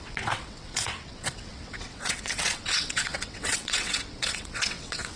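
Small rotary-tool accessories (sanding bands and drums) being handled in a clear plastic organizer case: a run of light clicks and taps of plastic, scattered at first and coming thick and fast over the second half.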